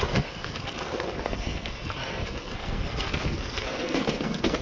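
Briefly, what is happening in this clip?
Mountain bike descending a rough trail at speed: wind rushing over the microphone and tyres running over the ground, with frequent clicks and knocks as the bike rattles over the bumps.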